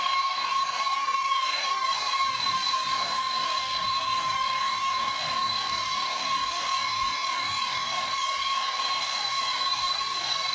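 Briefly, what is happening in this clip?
Air France Boeing 747-300's turbofan engines running at low power as the jet moves along the ground: a steady, high-pitched whine over an even rush of jet noise.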